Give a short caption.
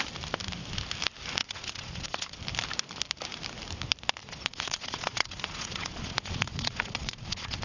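Bonfire of brushwood and branches burning fiercely, a dense, continuous crackling and popping of burning twigs, with a low rush of flame swelling now and then.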